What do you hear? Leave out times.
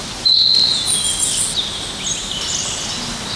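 Wild birds chirping and calling in short, scattered bursts over a faint steady hiss.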